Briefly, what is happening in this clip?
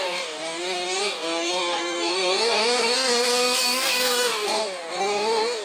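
Losi DBXL RC buggy's small two-stroke petrol engine revving hard and changing pitch constantly as the throttle is worked.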